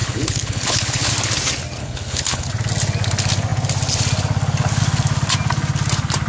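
Hands pulling through water hyacinth stems and wet mud, making scattered crackles, snaps and scrapes, over a steady low pulsing motor drone.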